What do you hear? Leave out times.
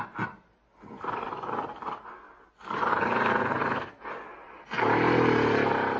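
Gorilla calling: runs of short, quick calls alternating with longer, loud calls.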